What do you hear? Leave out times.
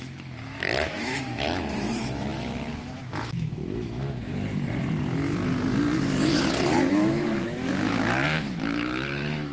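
Enduro dirt bikes revving hard as they ride past one after another, engine pitch rising and falling with throttle and gear changes.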